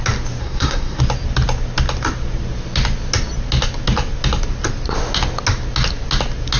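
Computer keyboard keys pressed one at a time, about three or four faint clicks a second at an uneven pace: the arrow keys being tapped to nudge the spacing between letters.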